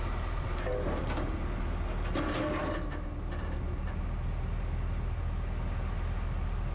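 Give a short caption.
Bulldozer's diesel engine running steadily while it uses a chain to drag a heavy steel track idler off the offset discs.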